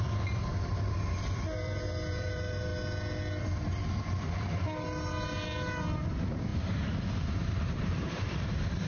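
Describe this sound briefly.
Nathan K5H five-chime air horn on a CSX SD70 locomotive sounding a series of long blasts and a few shorter ones for a grade crossing, over the steady low drone of the diesel locomotives.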